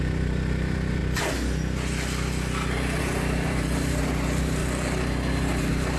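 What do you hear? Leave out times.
A pressure washer's engine running steadily.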